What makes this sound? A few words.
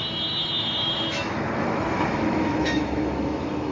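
traffic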